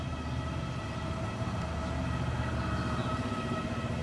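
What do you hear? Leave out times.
Steady hum of a dwarf honeybee colony clustered over its comb close by, several even tones held without a break over a low rumble.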